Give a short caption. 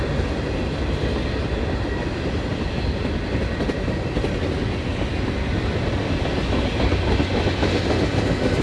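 Freight train's cars rolling past on the rails, a loud, steady run of wheel and car noise with no let-up.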